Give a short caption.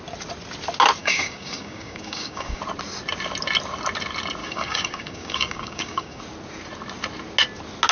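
Soaked vanilla beans being handled and tipped wet from a metal strainer into a plastic blender jar, with the jar's lid taken off: faint scattered clicks, knocks and dripping. The blender motor is not running.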